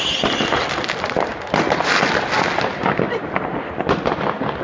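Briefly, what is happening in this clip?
Fireworks going off.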